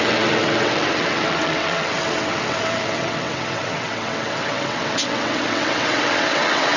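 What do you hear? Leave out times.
Tractor and loader wagon running close by, a steady engine drone.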